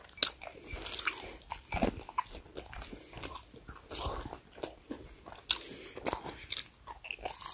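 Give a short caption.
Close-miked biting and chewing of crunchy chicken, with irregular sharp crunches throughout.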